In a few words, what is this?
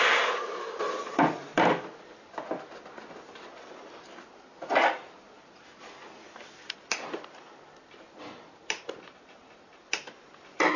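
heat gun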